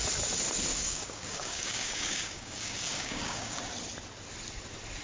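Skis carving turns on groomed snow: a hissing swoosh with each turn, loudest as the skier passes close at the start and fading as the skier moves away.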